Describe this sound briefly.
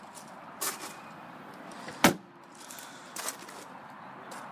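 Scattered clicks and knocks over a steady outdoor hiss, with a few heavier thumps, one of them the hatchback's tailgate being shut, and light crunching steps on gravel around the car.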